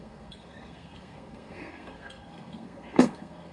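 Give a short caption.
Glass wind chimes tinkling faintly.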